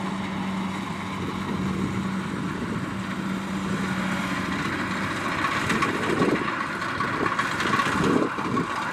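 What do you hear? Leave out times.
Kubota DC70 combine harvester running steadily as it works through the rice, its diesel engine giving a constant hum.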